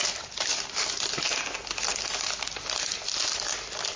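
Plastic packaging and bubble wrap crinkling in a run of irregular crackles as hands unwrap it.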